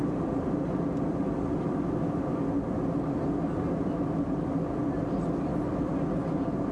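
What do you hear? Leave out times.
Jet airliner cabin at cruise: the steady drone of the engines and rushing air.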